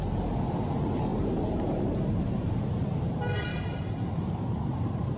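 Loud steady outdoor rumble, with a brief high-pitched toot about three seconds in.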